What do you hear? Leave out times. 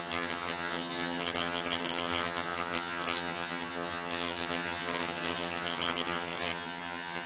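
Several wild birds calling.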